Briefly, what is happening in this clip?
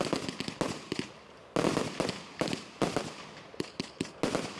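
Thunder Bomb firework cake firing a barrage.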